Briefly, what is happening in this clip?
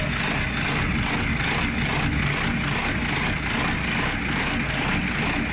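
Volvo Penta diesel engine running steadily at idle, with an even, regular pulse.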